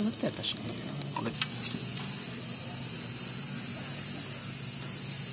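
Steady high-pitched shrilling of insects, easing slightly about one and a half seconds in. A couple of light clicks sound near the start.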